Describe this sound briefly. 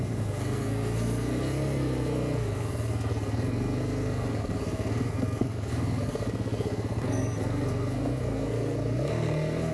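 Honda CRF300 Rally's single-cylinder engine running as the motorcycle is ridden through deep mud, its revs rising and falling without a break.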